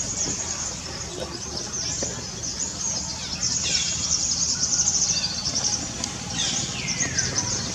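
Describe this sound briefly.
A high, pulsing insect chorus comes and goes in long stretches.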